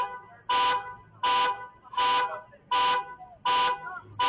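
Loud car horn sounding in an even, repeating pattern: seven short honks of the same length, about three-quarters of a second apart.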